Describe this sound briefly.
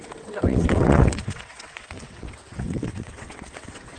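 Electric bike rolling over a loose gravel track, its tyres crunching and ticking on the stones.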